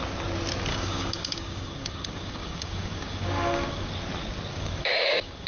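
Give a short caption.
Freight locomotive's air horn, sounded for railfans.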